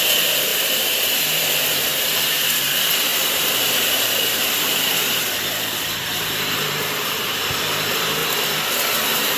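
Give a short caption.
Dyson upright vacuum cleaner running as it is pushed back and forth over carpet: a steady motor whine and airflow rush, with the low hum shifting slightly in pitch from stroke to stroke.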